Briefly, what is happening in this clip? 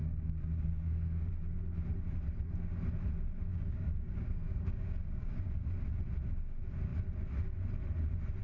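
Car engine running steadily while driving along a wet road, with a low engine hum under a constant rush of road noise.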